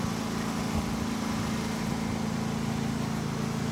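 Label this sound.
riding mower engine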